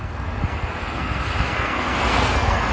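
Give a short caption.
Cars passing on a highway close by.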